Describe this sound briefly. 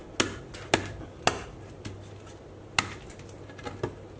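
Repeated hammer blows on a small axe with a long wooden handle, driving the head and haft together against a stump.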